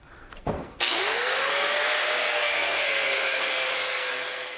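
Electric angle grinder with a cut-off wheel switched on about a second in, its whine rising as the wheel spins up, then cutting into the steel frame rail of a 1968 Chevy pickup with a steady hiss and the motor tone holding. The sound slowly grows quieter near the end.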